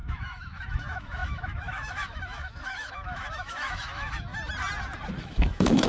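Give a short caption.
A flock of geese honking and calling overhead, many overlapping calls at once, with wind rumbling on the microphone.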